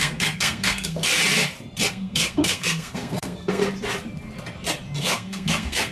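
Steel trowel scraping thinset mortar across the top of a shower curb in quick repeated strokes, spreading the bed for a marble threshold.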